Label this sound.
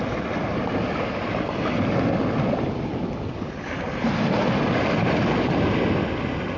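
sea waves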